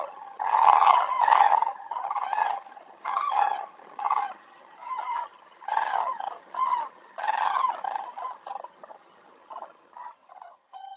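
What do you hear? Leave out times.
Cranes calling.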